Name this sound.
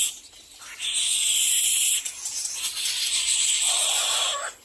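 egret chick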